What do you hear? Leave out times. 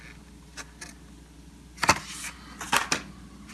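Hot Wheels cars in cardboard-and-plastic blister cards being handled and pulled from a cardboard case: faint rustling.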